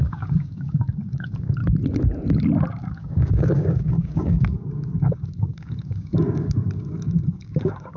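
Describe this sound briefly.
Muffled water noise heard through a submerged camera's waterproof case.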